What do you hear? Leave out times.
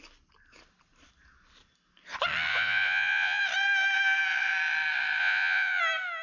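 A man imitating a dog.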